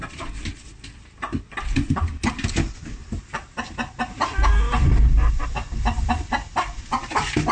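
A hen clucking and squawking as she is grabbed by hand, with scuffling and knocks in the wood shavings and a heavy low thump about halfway through.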